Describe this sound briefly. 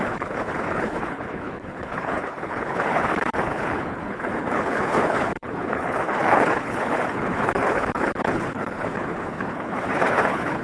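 Wind rushing over the camera's microphone during a fast ski descent, mixed with the hiss of skis carving and scraping on packed snow.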